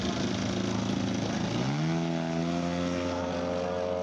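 Large-scale radio-controlled model airplane's propeller engine opening up to full throttle for takeoff. The engine note climbs sharply about two seconds in, then holds high and steady as the model lifts off the grass.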